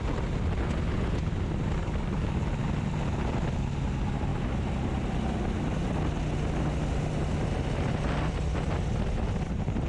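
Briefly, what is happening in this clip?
Racing kart engine running hard at full throttle, heard onboard.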